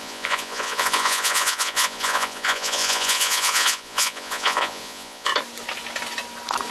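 Hand screwdriver driving a wood screw into a hardwood clock frame: a quick run of small clicks for about three seconds, then a few separate knocks.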